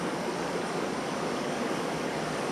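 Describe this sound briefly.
Ocean surf breaking on a beach, a continuous steady wash of wave noise.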